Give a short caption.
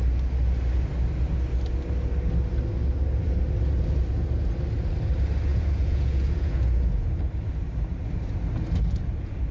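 A car being driven: steady low rumble of engine and tyres on the road, with a few light rattles and clicks.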